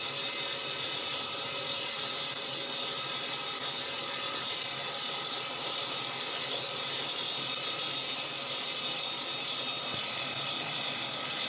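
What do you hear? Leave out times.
CNC wood lathe's motor-driven circular saw blade cutting a spinning wooden baseball bat blank on a 3 mm-deep pass. It makes a steady, loud, high cutting whine mixed with the spray of wood chips.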